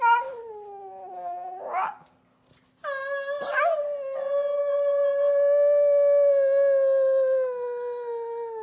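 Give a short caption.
Pug howling.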